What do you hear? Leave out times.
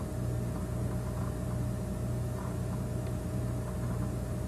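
Steady low hum over a noise floor.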